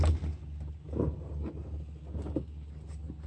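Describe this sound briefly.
Plastic clicks and knocks of a wiring connector being unclipped and pulled off the back of a Toyota Yaris factory headlight.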